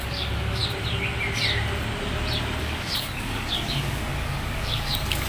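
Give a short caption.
Small birds chirping and twittering again and again, over a steady low rumble.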